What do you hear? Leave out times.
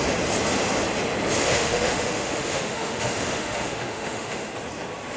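Empty freight cars of a Norfolk Southern train rolling across a steel girder bridge.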